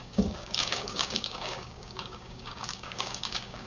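Plastic zip-top bag holding marinated steak crinkling as it is handled, in irregular short rustles.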